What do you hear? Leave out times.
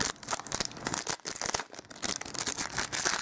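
Foil wrapper of a football trading-card pack being torn open and crumpled by hand: a dense, continuous crinkling and crackling.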